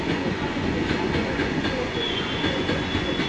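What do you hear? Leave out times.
Railway wagons rolling past at speed close by, the wheels clattering steadily over the rail joints, with a thin high wheel squeal now and then.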